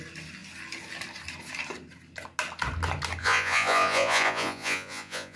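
Egg being beaten by hand in a ceramic plate: a utensil scraping and clicking against the plate. It is faint at first, then turns into quick, dense clicking strokes about halfway through.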